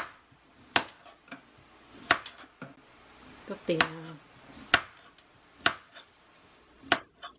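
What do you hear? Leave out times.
Chef's knife knocking on a plastic cutting board while the tough outer skin is cut off a fresh bamboo shoot.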